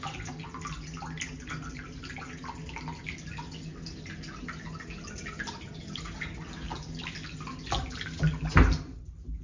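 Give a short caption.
Bath tap running into a shallow bathtub, a steady rush of water with small splashes and drips.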